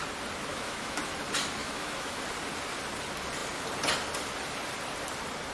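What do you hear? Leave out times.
Steady rain falling, an even hiss, with about eight sharp, louder taps of single heavy drops hitting a nearby surface scattered through it.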